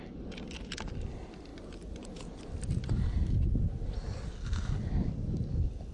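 Wind buffeting the microphone as a low rumble that swells about halfway through, with a few light clicks of a fish being handled onto a hand-held scale.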